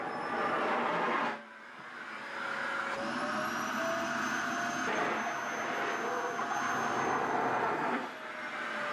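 SHARP EC-KP7F-A vacuum cleaner running with its nozzle sucking at skirt fabric: a steady motor whine over a rush of air. The rush drops sharply about one and a half seconds in and builds back up as the whine climbs a little in pitch, then dips again near the end.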